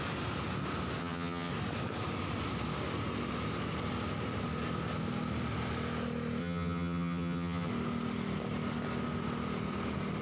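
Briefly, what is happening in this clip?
Wind rushing over the microphone together with a motorcycle's engine and road noise while riding along in traffic, steady throughout.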